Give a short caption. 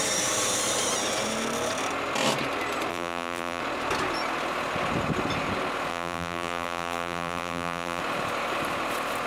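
New Holland TM130 tractor engine running steadily.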